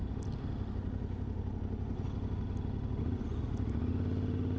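Yamaha Ténéré 700's parallel-twin engine running at low road speed as the bike slows for a roundabout. About three to four seconds in, the engine note changes and settles into a steadier hum.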